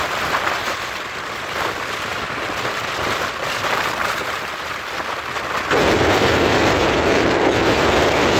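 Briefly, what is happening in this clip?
Wind rushing over the microphone while moving along a road, mixed with tyre and passing-traffic noise.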